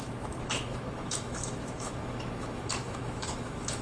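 Close-miked chewing of food with a few soft, wet mouth clicks and lip smacks spaced irregularly.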